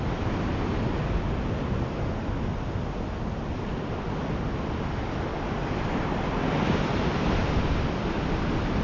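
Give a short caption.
Ocean swell surging and breaking into white water against a rock ledge.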